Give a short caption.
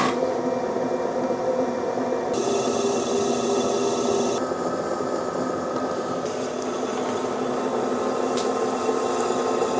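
Electric pottery wheel humming steadily as it spins, with the wet squish and scrape of clay being worked by hand.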